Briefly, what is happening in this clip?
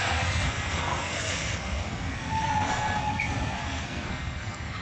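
Container freight train wagons rolling past on the track, a steady rumble of wheels on rail with several short, high wheel squeals.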